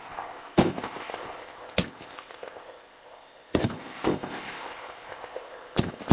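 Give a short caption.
Aerial fireworks bursting overhead one after another, each a sharp bang trailing off in an echo.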